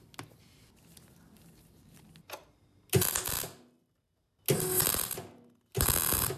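MIG welder arc crackling in three short bursts of about a second each, laying weld onto the end of a steel lever. A few faint clicks come before the first burst.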